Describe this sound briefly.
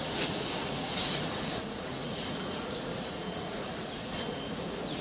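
Soaked basmati rice sliding out of a steel bowl into a pressure cooker and being scraped off the bowl by hand: a faint, soft patter and light scraping with a few faint clicks.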